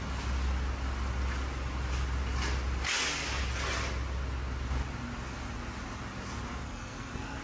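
Steel bars of a motorcycle shipping crate being handled and pulled apart, with one sharp metallic clank about two and a half seconds in that rings briefly. A steady low hum runs underneath and stops about four and a half seconds in.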